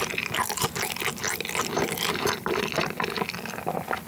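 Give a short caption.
Close-miked crunching and chewing of a BHC Bburing hot dog, a fried, coated hot dog with melted cheese inside.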